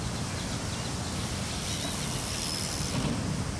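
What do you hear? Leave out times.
Steady outdoor background noise with a low rumble, broken by a few short sharp clacks.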